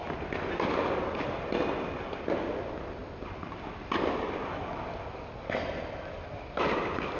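Tennis ball bouncing on a hard indoor court and struck by a racket, each pop followed by a long echo through the hall; the sharpest, loudest crack near the end is the racket striking the serve.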